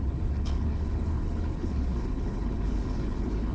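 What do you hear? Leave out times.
Car driving at steady speed: a continuous low rumble of engine and road noise with no change in pace.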